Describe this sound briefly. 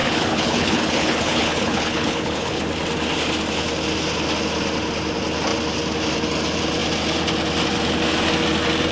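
Powered peanut stripping machine running steadily, a constant mechanical drone with a steady hum.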